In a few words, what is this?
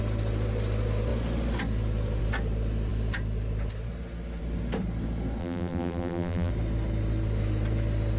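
backhoe loader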